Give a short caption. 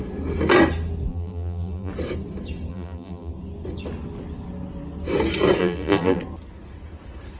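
Several short knocks and clatters of a child's plastic plate set down and moved on a wooden deck.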